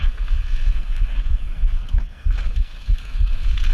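Onboard sound of a downhill mountain bike running fast over a gravel trail: wind buffets the camera microphone in low rumbling gusts, with scattered clicks and rattles from the bike and the stones under the tyres.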